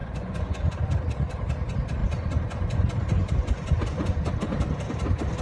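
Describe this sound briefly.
Engine of a small narrow-gauge diesel locomotive running at low revs as it approaches slowly.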